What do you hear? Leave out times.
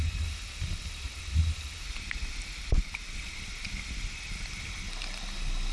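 Steady rushing of a tall waterfall pouring into a shallow pool, with occasional splashing in the water.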